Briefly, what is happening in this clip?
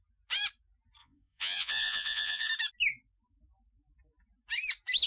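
Female greater green leafbird (cucak hijau) calling.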